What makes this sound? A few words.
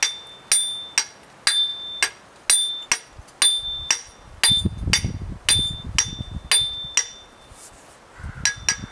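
axe head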